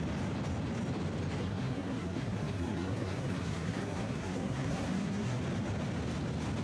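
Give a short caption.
Freight train of steel gondola cars rolling past: a loud, steady rumble of wheels on rail, with a constant run of clicks as the wheels pass over rail joints.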